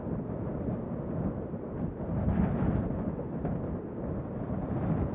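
Wind blowing in gusts, a deep rumbling rush that swells about halfway through and again near the end.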